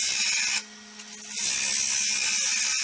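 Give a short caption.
Hollowing tool cutting inside a spinning wooden vessel on a Grizzly wood lathe: loud ripping of shavings in several long bursts over the lathe motor's steady hum.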